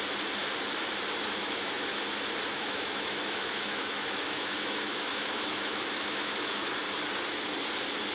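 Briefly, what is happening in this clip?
Multi-blade granite block cutter's large circular saw blade cutting through a granite block under a water spray.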